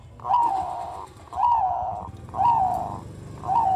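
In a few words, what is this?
zebra dove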